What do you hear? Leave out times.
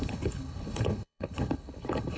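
Hands rummaging through a drawer full of silicone pop-it fidget toys: irregular soft knocks, clicks and rubbing as the toys are pushed and shifted against each other and the plastic drawer, with a few sharper knocks.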